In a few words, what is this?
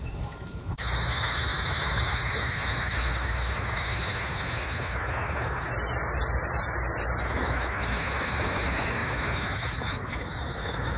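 hiss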